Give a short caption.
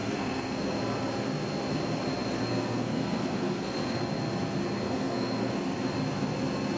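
Mazak Integrex-200IV ST CNC turning center running, a steady mechanical whir with a constant high whine over a low hum.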